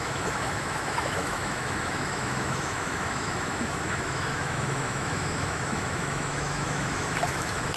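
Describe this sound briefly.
Shallow stream water flowing steadily.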